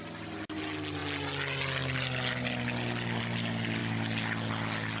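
Piston-engined propeller aircraft engine running in a steady drone, its pitch sinking slowly, with a very brief break under a second in.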